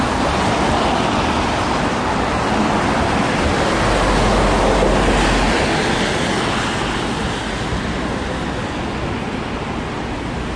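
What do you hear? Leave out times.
Busy city road traffic.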